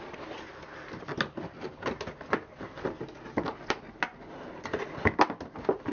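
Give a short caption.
A cardboard box being handled and opened: irregular scraping, rubbing and sharp clicks of cardboard flaps and packaging, continuing throughout.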